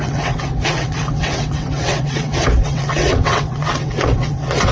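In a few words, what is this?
knife cutting bread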